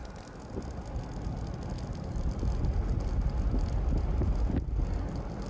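A road vehicle driving along, with a steady low rumble of road and wind noise.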